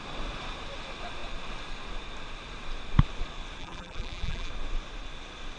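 River water rushing around a raft, with a single sharp knock about three seconds in.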